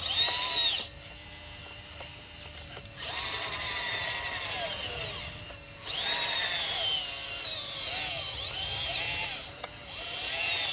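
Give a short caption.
Scale RC Liebherr LR632 crawler loader model's electric motors and hydraulic pump whining in repeated on-off bursts, the pitch rising and falling as it drives and works the bucket. A faint steady hum fills the short pauses between bursts.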